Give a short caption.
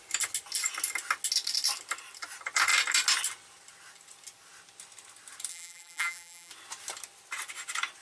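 Steel studs, nuts and a mounting plate clinking and rattling against a milling machine's table as they are fitted by hand and tightened with a hand tool: irregular clusters of metallic clicks.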